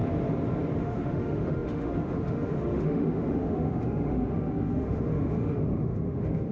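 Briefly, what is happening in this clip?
Jet engine noise inside the cabin of an Embraer E190 over the wing, from its General Electric CF34-10E turbofans along with the rumble of rolling on the runway during takeoff.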